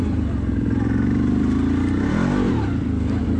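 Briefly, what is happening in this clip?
CFMoto 1000 ATV's V-twin engine running while riding, the revs rising and falling with the throttle.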